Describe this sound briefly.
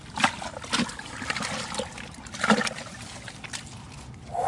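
A hand digging and scooping in thick wet mud and muddy water, with squelching, sloshing and scattered small splashes.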